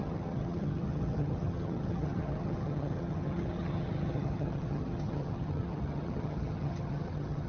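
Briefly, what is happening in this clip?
Jet airliner heard from inside the cabin in flight: a steady drone of engine and airflow noise with a low, even hum underneath.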